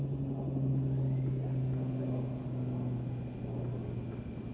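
Firefighting helicopter flying over a wildfire during a water drop: a steady rotor and engine hum with a fine chop, easing off slightly near the end.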